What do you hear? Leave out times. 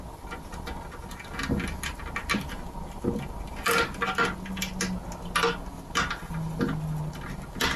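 Irregular, scattered clicks and taps of hard plastic model parts and their wiring being handled and fitted together by hand, faint throughout.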